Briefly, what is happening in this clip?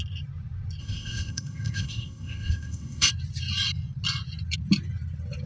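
Light clicks and short scrapes of a thin steel rod being handled and slid through a metal eye bolt on a wooden sharpening jig.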